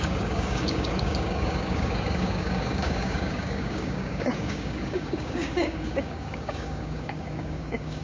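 Steady low hum and hiss of supermarket background noise in a phone recording, with a few brief faint sounds about four and a half and five and a half seconds in.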